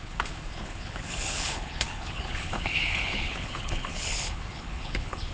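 Someone eating by hand: chewing and mouth clicks, with a few short rustles of food being picked up.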